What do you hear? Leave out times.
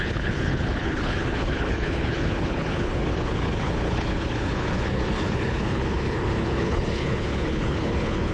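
Sodi SR4 390cc kart's four-stroke engine running hard, its pitch rising and falling as the kart accelerates and slows through the lap, over heavy wind and road noise.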